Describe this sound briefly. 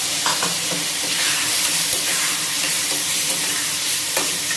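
Food frying and sizzling in a steel kadai on a gas stove while a metal ladle stirs it, with scrapes and clicks of the ladle against the pan.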